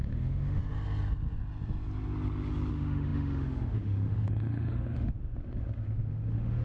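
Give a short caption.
Off-road vehicle engine running close by, its pitch rising and falling as the throttle is worked.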